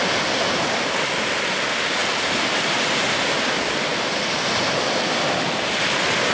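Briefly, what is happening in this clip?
Small sea waves breaking and washing up on a sandy beach in a steady hiss.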